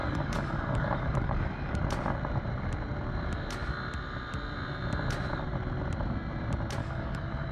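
Yamaha XTZ Ténéré 250 single-cylinder motorcycle running steadily at road speed, its engine mixed with a dense rush of wind on the camera microphone. Sharp clicks come now and then.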